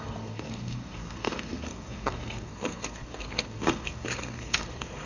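A person chewing a mouthful of sushi roll, with soft wet mouth sounds and a scattering of small crunches and clicks.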